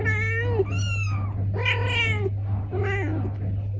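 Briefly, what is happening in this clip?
Thai (traditional Siamese) kitten meowing again and again: about seven high-pitched meows, each rising and falling in pitch, with short gaps between them.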